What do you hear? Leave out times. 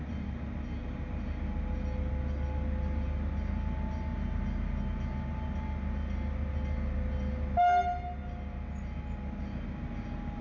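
Diesel railcar idling at a station platform.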